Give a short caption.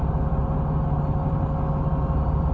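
Fishing boat's engine running steadily: a constant low hum with a steady tone over it.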